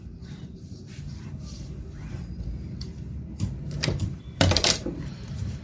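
Light handling noise, then a few sharp knocks and a quick rattling clatter a little over halfway through as wooden tailor's rulers are picked up and set down on the wooden cutting table.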